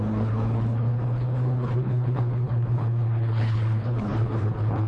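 Hyundai Accent's engine through a straight-piped exhaust with the resonator removed, heard from inside the cabin while driving. The engine note drops right at the start as the revs fall, then holds steady.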